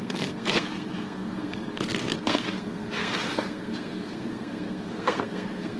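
A knife slicing through a roll of collard green leaves: a handful of short, crisp cuts and leaf rustles at irregular intervals, over a steady low hum.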